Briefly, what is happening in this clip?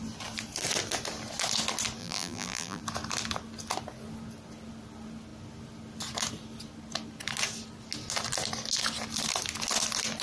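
Small clear plastic bag of rubber O-ring dampers crinkling as it is handled and opened. The crinkling comes in spells.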